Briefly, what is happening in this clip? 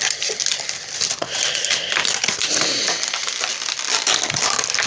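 Small plastic toy packaging being handled and opened by hand.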